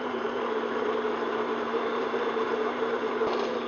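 Electric stand mixer running at medium-high speed, its paddle beating butter and sugar to a creamy, fluffy mix: a steady motor whine that starts to wind down near the end.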